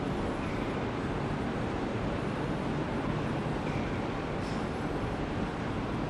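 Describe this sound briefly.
Steady rumbling ambience of a railway station platform under a glass roof, with faint distant voices here and there.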